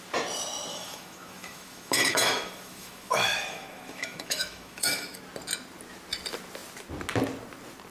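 Cutlery clinking and scraping on a plate, in a string of separate knocks and clinks, the loudest about one and a half seconds in.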